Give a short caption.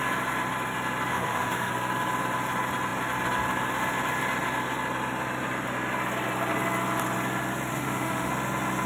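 Kubota 21 hp compact tractor's diesel engine running steadily under load while its rear rotavator churns the soil between grass rows.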